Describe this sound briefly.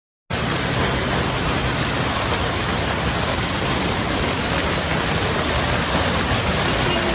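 Torrential rain pouring down, a dense, steady hiss.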